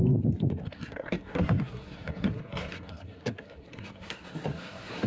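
Irregular knocks and bumps of someone moving about and handling gear in a small open boat on the water, with water sloshing and dripping. The louder knocks come near the start and again at about two and three and a half seconds in.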